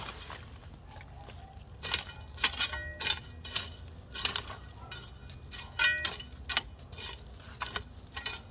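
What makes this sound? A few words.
hoe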